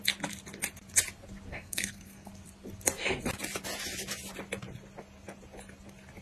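Close-miked eating sounds: wet chewing with sharp mouth clicks and smacks, then a paper napkin rustling and crinkling for about a second and a half, starting about three seconds in.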